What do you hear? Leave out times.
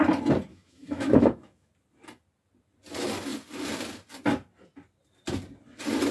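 Things being shifted and set down by hand: a run of knocks and scrapes.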